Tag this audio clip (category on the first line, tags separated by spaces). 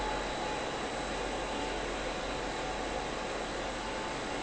Soundscapes > Indoors
pumping engine Industry factory machinary field-recording pumps background machine station